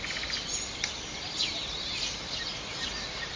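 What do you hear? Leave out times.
Many songbirds singing at once, a dense chorus of short high chirps and calls.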